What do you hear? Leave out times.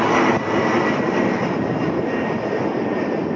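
Narrow-body jet airliner engines going by, a dense roar with a high whine that slowly falls in pitch as the plane passes.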